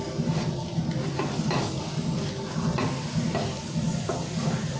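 Cheese-stuffed paratha frying in oil on a non-stick tawa: a steady, fairly faint sizzle, with sharp taps of a wooden spatula against the pan about once a second.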